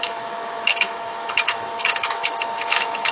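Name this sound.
hand tools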